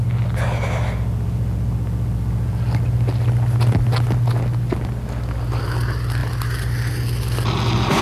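Ground fountain firework being lit: a few small crackles and pops, then a hiss that builds over the last couple of seconds as it starts spraying sparks. A steady low hum runs underneath.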